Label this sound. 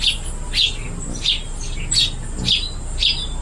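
bird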